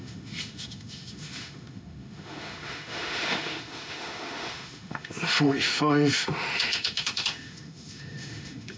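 A long-handled ratchet turning a front wishbone bolt its extra 60 degrees, the angle stage of a torque-to-yield tightening. Scraping and rubbing as the bolt turns under load, a loud creak past the middle, then a quick run of about eight ratchet clicks as the handle is swung back.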